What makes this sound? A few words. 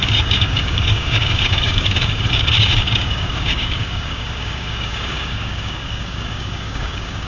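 motorcycle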